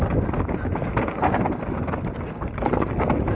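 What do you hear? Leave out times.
Mountain bike riding over a rough trail: a dense, irregular run of knocks and rattles from the tyres hitting roots and stones and the bike shaking.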